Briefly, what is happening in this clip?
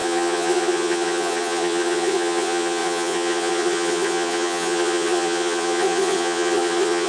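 Electric stand mixer running at a constant speed, its motor giving a steady, loud hum over a whirring rush as the twin beaters whisk a runny egg-and-oil batter.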